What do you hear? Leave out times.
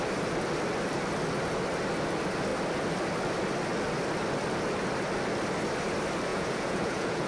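Heavy rain pouring down and splashing on stone steps and paving, a loud, steady rush of noise that does not let up.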